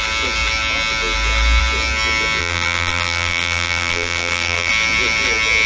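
Gamma+ Rebel hair clipper, fitted with a guard, running with a steady high buzz as it cuts a fade along the side of the head. A brief low bump comes about one and a half seconds in.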